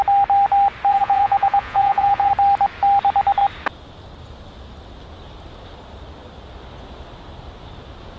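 Morse-code identifier tone on a police radio channel: one steady beep keyed on and off in long and short elements for about four seconds. It ends with a sharp click as the transmission drops, and then there is faint radio hiss.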